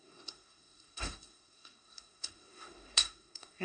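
A handful of short, sharp clicks and knocks, the loudest about a second in and again near three seconds, as a kitchen knife and fingers work at a vinyl reborn doll's limb joint to pull out a tight fastener.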